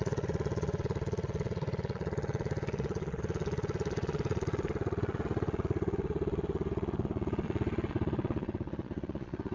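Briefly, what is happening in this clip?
TrailMaster Hurricane 200 mini bike's small single-cylinder four-stroke engine running.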